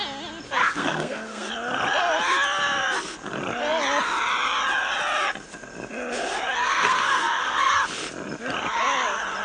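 Tasmanian devils screeching and growling at each other in harsh, wavering calls: several long bouts with short gaps, starting about half a second in. It is the noisy standoff devils make when contesting a carcass.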